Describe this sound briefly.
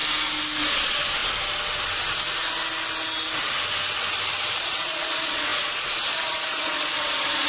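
A power tool runs loudly and steadily on teak wood, its motor pitch wavering.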